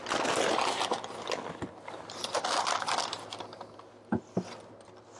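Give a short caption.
Pink butcher paper crinkling and rustling as it is unwrapped and pulled away from a smoked brisket.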